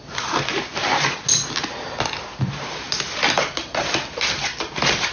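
Playing cards and poker chips being handled on a felt blackjack table: the used hand gathered up and bets settled, making irregular soft clicks and taps.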